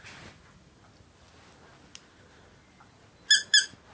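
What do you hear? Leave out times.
Dog-toy squeaker inside a knitted toy mouse squeezed by hand.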